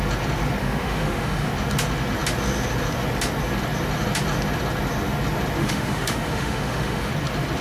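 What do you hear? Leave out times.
Steady low rumble of a passenger rail car running at speed, heard from inside the car, with sharp clicks scattered through it. A freight train passes close by on the adjacent track.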